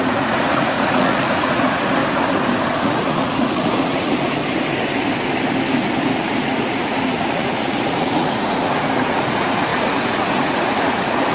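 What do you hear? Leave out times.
Mountain stream flowing over rocks: a steady rush of water.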